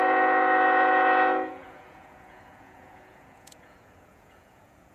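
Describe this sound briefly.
Locomotive horn sounding a long blast.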